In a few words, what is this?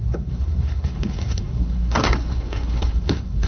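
artificial flowers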